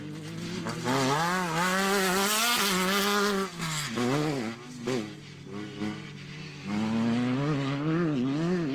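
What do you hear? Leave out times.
Off-road desert race vehicles' engines revving hard as they pass, the pitch rising and falling again and again with throttle changes over rough ground.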